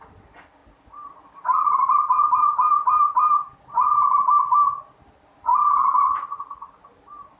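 Zebra dove (perkutut) cooing: three phrases of rapid, pulsing coo notes, the first and longest starting about one and a half seconds in.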